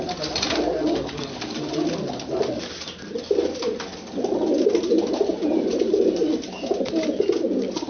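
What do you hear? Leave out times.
Domestic pigeons cooing: low, rolling coos that come and go, with short pauses between.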